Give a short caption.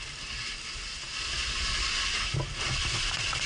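Skis scraping and carving over firm, wind-packed snow.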